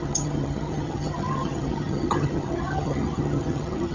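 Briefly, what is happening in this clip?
Computer mouse clicking: about six single clicks at irregular intervals, over a faint low steady hum.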